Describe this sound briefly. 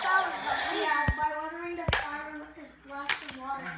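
A young child's voice chattering and making play noises.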